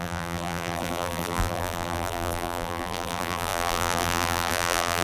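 Land Rover Defender's tyres rolling through a muddy, water-filled rut, with steady splashing and sloshing of water over a low vehicle rumble.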